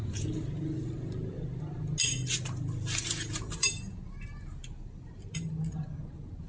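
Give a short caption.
Metal hand tools clinking as they are picked up off concrete and put to the engine oil drain bolt.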